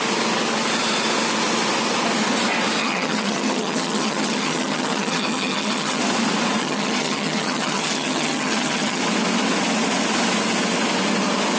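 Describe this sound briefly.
Truck engine running steadily to power a truck-mounted hydraulic crane lifting a marine diesel engine.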